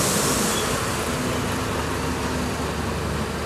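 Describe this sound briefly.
Interior of a Mercedes-Benz OH1621LE city bus on the move: steady drone of the diesel engine and road rumble.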